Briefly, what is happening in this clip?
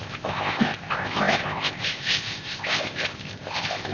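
Water sloshing and splashing irregularly, with small trickles and splashes.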